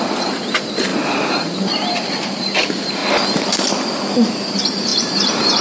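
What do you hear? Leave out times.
Small birds chirping repeatedly.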